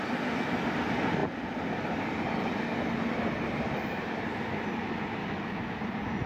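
The cars of a ballast train rolling past on the rails, a steady rumble and rattle of wheels and car bodies, easing slightly near the end as the cars move away.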